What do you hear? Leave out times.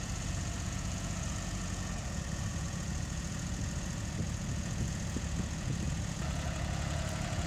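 Small compact tractor's engine running steadily under load while pulling a mounted plough through stubble.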